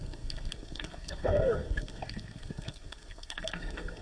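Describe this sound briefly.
Underwater sound through a submerged camera.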